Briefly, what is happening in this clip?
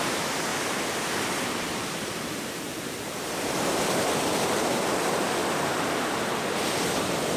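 Ocean surf breaking on a beach: a steady wash of waves.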